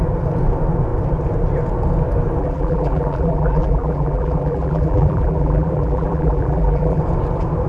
Tallinn, Baltijaam railside fence - Tallinn, Baltijaam railside fence (recorded w/ kessu karu)
hidden sounds, resonance inside two sections of a metal fence along tracks at Tallinns main train station
Tallinn, Estonia